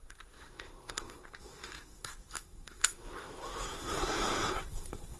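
Small clicks and taps of a vape tank's metal and glass parts being handled, with one sharper click about two and a half seconds in. Then a longer rasping scrape as the tank's parts are twisted and screwed together.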